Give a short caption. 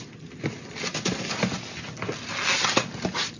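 Plastic wrap crinkling and tearing as it is pulled off motorcycle wheels with tires.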